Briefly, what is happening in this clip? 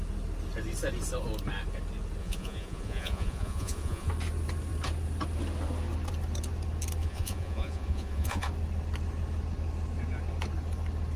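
A steady low mechanical hum, like a running vehicle engine, with a few scattered sharp metallic clinks of hand tools.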